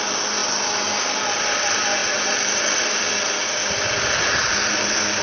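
Small electric table fan running, a steady whirring hum. From about four seconds in, low rumbling handling noise as the fan is lifted.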